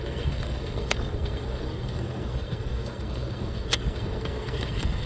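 Steady low rumble of the fishing boat with wind on the microphone, while a baitcasting reel is cranked fast on a lure retrieve. Two short sharp clicks about one and four seconds in.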